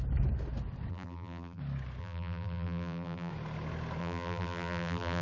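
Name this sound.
pickup truck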